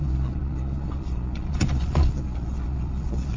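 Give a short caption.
Steady low hum of a parked car running, heard inside the cabin.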